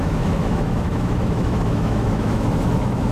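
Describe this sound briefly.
A car driving along a road: a steady engine hum with road and wind noise.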